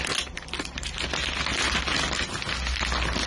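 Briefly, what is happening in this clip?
Paper crinkling and rustling in quick, irregular crackles as a child handles and unwraps a gift.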